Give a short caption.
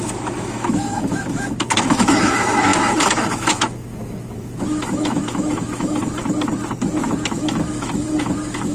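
Epson inkjet printer printing a page: the printhead carriage shuttles back and forth with a steady mechanical whir and rapid clicking.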